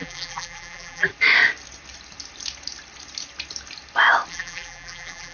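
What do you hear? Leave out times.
Bath tap running into a bathtub, a faint steady pour and splash of water. Three short breathy sounds stand out over it.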